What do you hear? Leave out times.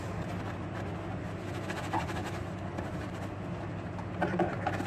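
Wet plastic TV cabinet parts being handled and scrubbed with a soapy sponge, with a few sharp plastic clacks as the pieces knock together.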